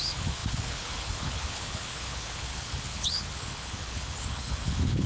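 Three short, high, sweeping chirps from a sparrow at its ground nest, about three seconds apart, over a low rustling of grass and wind.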